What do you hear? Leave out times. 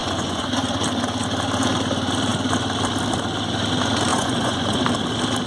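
Honda Livo 110 cc motorcycle's single-cylinder engine running as the bike rides over a rough dirt track, with mechanical rattling from the bike jolting over the bumps.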